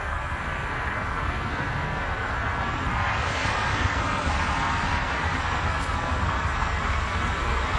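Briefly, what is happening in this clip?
DB Class 185 electric locomotive and its freight wagons approaching on the rails.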